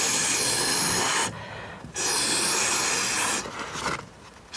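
Breath blown hard through a drinking straw onto wet watercolour droplets, pushing the paint across the paper: three long puffs of about a second and a half each, the third starting near the end.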